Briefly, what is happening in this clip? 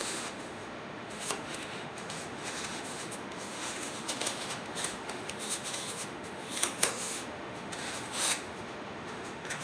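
Cut-out construction-paper leaf shapes being handled and laid down on watercolor paper: light paper rustles with about a dozen scattered soft crisp taps and crinkles.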